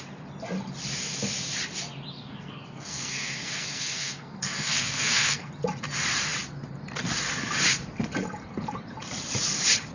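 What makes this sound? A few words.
yard brush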